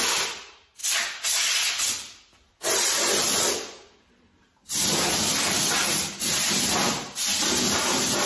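Compressed-air blow gun blasting in about eight separate bursts of hiss, some a fraction of a second and the longest about a second and a half, each starting and stopping sharply.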